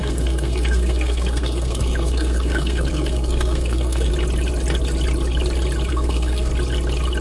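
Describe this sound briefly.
Steady trickling and dripping of water circulating in a saltwater aquarium, over a low steady hum.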